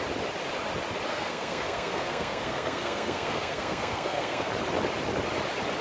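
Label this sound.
waterfall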